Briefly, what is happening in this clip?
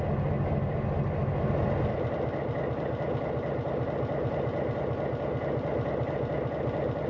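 Diesel switcher locomotive engine idling steadily with an even low pulse.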